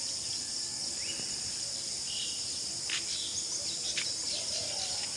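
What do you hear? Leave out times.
Steady high-pitched drone of an insect chorus with scattered bird chirps and calls over it.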